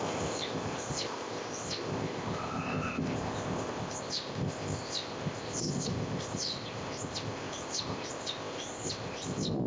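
A baby macaque crying in shrill, high-pitched squeals in rapid series, about three a second: a short bout at the start, a pause, then a longer bout. Near the end a louder, lower burst of noise comes in.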